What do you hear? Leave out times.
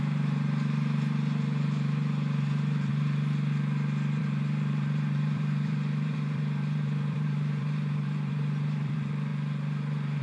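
Walk-behind tractor engine running steadily under load while it pulls a moldboard plough through the soil.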